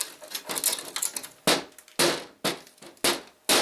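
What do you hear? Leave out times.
Rubber mallet striking a taped single-pane plate glass window in a quick series of blows, with breaking glass and clinking shards.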